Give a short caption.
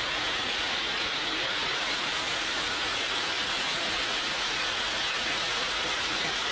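Steady hissing background noise, with a few faint clicks of plastic shoe-box panels being fitted together.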